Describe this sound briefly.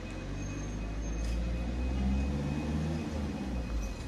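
A motor vehicle passing close by.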